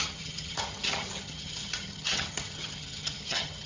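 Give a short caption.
Telephone set being handled.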